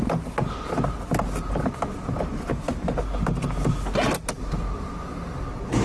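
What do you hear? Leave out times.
Clicks and knocks from the controls inside a Mercedes-Benz car being handled.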